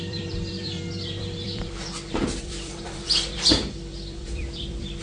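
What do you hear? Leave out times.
Small birds chirping rapidly over a low steady rumble.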